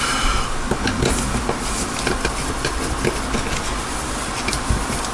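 Scattered small clicks and light taps of a screwdriver and fingers working on an opened Apple Disk II floppy drive, with a short scrape at the start.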